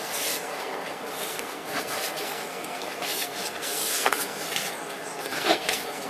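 Hands rubbing and sliding a peel-and-stick vinyl floor tile across a painted wooden floor and pressing it down, faint, with a few soft knocks in the second half.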